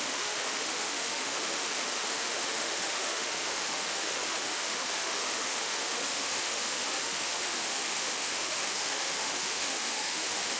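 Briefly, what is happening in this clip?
Loud, steady rushing of a swollen glacial meltwater river, whitewater churning over boulders.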